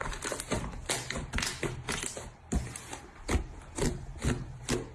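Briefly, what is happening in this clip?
A large mass of thick yellow slime pressed, kneaded and pulled apart by hand.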